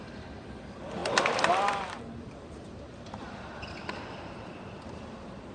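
Low background of a tennis stadium crowd during play. About one and a half seconds in comes a brief loud burst of a few sharp clicks and a short voice call that rises and falls in pitch, with a couple of faint clicks later.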